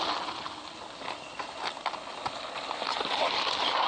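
Mountain bike tyres crunching over loose gravel and dirt, with scattered clicks and rattles from the bikes. It is loudest about four seconds in, as a rider passes close.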